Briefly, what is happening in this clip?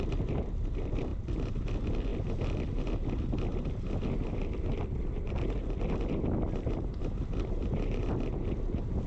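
Wind buffeting the microphone of a camera riding on a moving bicycle: a loud, steady, low rumble.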